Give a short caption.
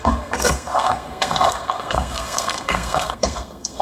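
Slotted wooden spatula stirring and scraping peanuts coated in caramelizing sugar around an aluminium pot.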